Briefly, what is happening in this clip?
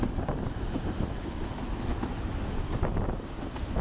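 Steam-hauled narrow-gauge train running along the line, heard from an open-air carriage: a loud, steady low rumble of the carriage on the rails, with scattered irregular clicks from the wheels.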